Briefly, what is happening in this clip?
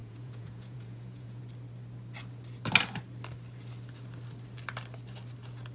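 Small scissors snipping through a paper sticker sheet: a few short cuts.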